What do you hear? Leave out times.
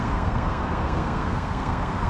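Steady outdoor city background noise.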